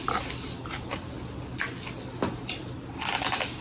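Someone crunching and chewing crispy pork rinds: faint, scattered sharp crunches, with a quick run of them a little after three seconds in.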